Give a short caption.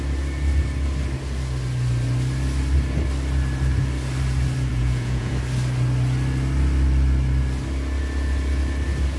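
Outboard motor of an inflatable dinghy running steadily under way, a deep engine hum with a faint high whine above it.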